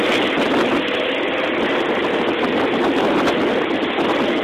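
Motorboat under way: a loud, steady rush of engine noise mixed with wind and water.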